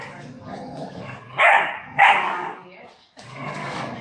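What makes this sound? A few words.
dog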